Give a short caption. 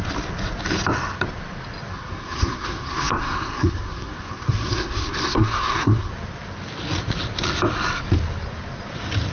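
Kitchen knife slicing a peeled kiwi on a wooden cutting board.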